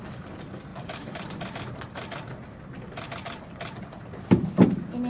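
Reporters' laptop keyboards typing: a steady patter of quick, light key clicks. A person's voice makes a short low sound near the end.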